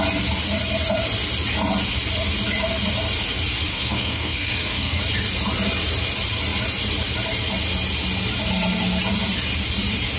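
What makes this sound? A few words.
water tap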